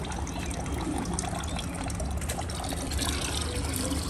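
Water trickling steadily from a drainpipe into an open gutter of stagnant water, over a low steady rumble.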